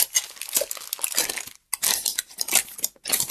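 Paper wrapping crinkling and tearing as a small gift parcel is unwrapped by hand: irregular crackles with a couple of brief pauses.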